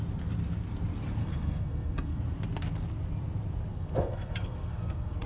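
Steady low rumble of street traffic, with plastic bags crinkling and light clicks and clinks from a ladle and jar as drinks are bagged at a street-food cart. One sharper clink stands out about three and a half seconds in.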